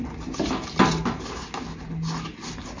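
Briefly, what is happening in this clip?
Small plastic retaining clips being squeezed and pushed out of a steering-column shroud's leather cover: scattered clicks and rustling of plastic and fabric, with a low hum that comes and goes.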